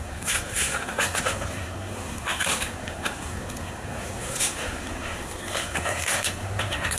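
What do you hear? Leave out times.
Scissors snipping through hair matted around a Dyson vacuum's brush roller, the hair buildup that keeps the roller from spinning freely.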